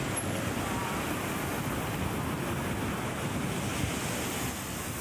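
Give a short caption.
Steady rushing street ambience of a city at night, a continuous wash of traffic noise.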